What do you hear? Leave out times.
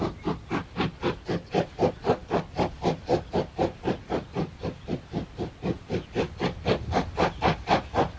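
German 2-10-0 steam freight locomotive working hard with a heavy freight train.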